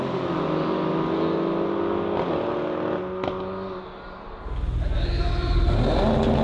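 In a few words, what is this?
car engine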